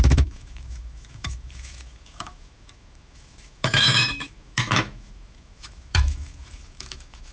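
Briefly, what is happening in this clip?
Small painted sheet-metal parts of a 1950s Joustra toy road roller clicking and clinking as they are handled and taken apart with a screwdriver.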